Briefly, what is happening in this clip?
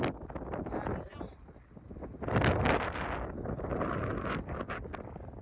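Strong gusty wind buffeting the microphone.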